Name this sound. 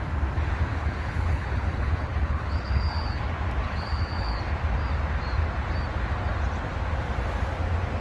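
road traffic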